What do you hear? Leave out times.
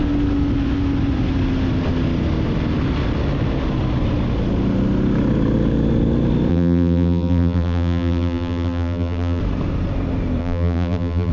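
BMW R1250GS boxer-twin engine through an SC Project SC1-R GT exhaust, heard while riding.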